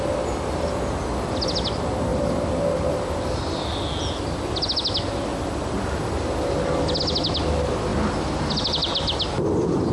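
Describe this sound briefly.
Birds chirping over steady outdoor background noise.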